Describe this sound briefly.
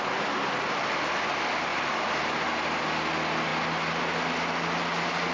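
Steady engine drone and road roar of a vintage military vehicle driving through a road tunnel, with wind rushing over the open hood.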